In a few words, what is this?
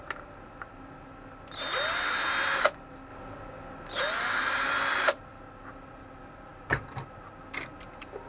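drill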